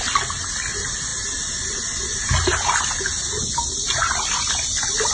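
A tap running into a washbasin full of water, with hands splashing and scooping water over a baby monkey as it is bathed.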